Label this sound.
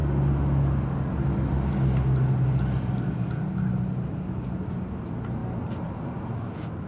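engine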